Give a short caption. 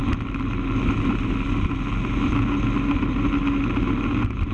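A vehicle's engine running steadily at road speed, heard close with road and wind noise; its pitch shifts a few times as speed changes.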